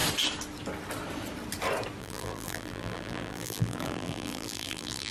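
Paper wrappers crinkling as razor blades are unwrapped by hand: a few short rustles, loudest right at the start, over a faint steady hum.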